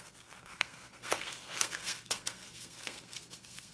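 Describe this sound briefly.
US paper currency, a stack of $50 and $20 bills, handled and flipped through: irregular crisp crinkling and rustling of the bills, with sharp snaps and flicks as individual bills are turned.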